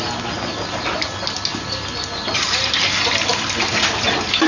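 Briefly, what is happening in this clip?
Fish patties deep-frying in hot oil in a wok.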